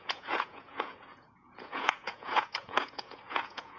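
Mouthful of refrozen block ice, coated in matcha and milk powder, crunching sharply between the teeth as it is chewed: a quick run of crunches with a short pause about one and a half seconds in.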